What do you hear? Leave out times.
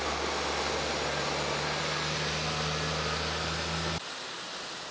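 An armoured truck driving through floodwater.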